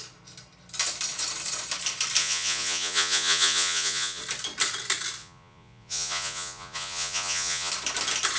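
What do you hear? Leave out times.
Electric coin counting machine running coins through to count them, a dense rapid rattle of metal coins with a thin steady high whine.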